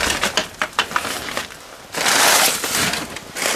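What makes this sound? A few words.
rustling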